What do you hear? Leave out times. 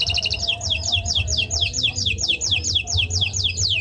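Domestic canary singing: long, fast trills of quick repeated high sweeps, broken by short pauses and changes of phrase.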